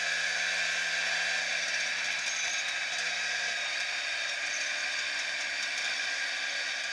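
Motor scooter riding at a steady speed: engine and wind noise heard as a steady whirring hiss, thin and without much low end, through an action camera mounted on the handlebars.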